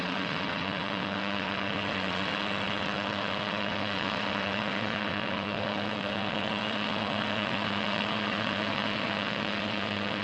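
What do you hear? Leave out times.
John Deere WA-14's turbocharged diesel engine working hard as the four-wheel-drive tractor pulls a 12-bottom plow through the ground.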